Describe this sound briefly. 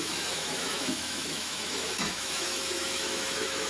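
Canister vacuum cleaner running steadily: a continuous rush of air with a steady motor whine.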